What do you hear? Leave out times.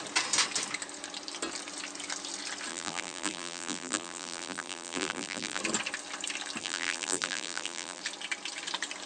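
Chicken pieces deep-frying in a pot of hot oil: a continuous sizzle thick with small crackles and pops, louder in a few bursts, over a steady low hum.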